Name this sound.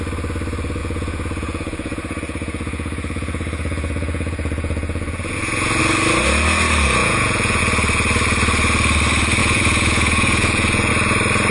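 ATV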